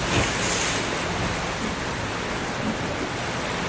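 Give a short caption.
Sea surf.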